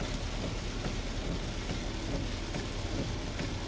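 Heavy rain on the roof and windshield of a moving car, heard inside the cabin, over steady low road noise.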